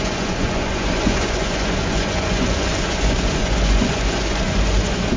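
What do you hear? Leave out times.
Heavy rain pelting a moving car's roof and windshield, heard from inside the cabin as a steady dense hiss over tyre and engine noise.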